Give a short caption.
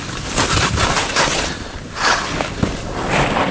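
Skis scraping and hissing over firm, chopped-up snow through a run of turns, the noise swelling and fading with each turn, with wind buffeting the microphone.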